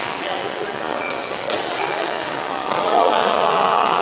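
Badminton rally in a large hall: rackets strike the shuttlecock with sharp clicks several times, and shoes give short squeaks on the court mat.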